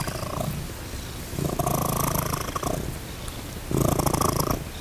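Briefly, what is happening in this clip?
Turkish Angora cat purring while being stroked.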